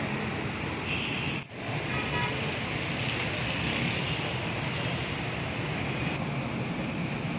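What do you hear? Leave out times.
Busy street traffic noise.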